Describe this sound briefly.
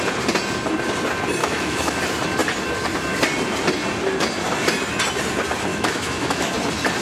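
Freight train cars rolling steadily past, their wheels clattering and clicking over the rails over a steady high tone.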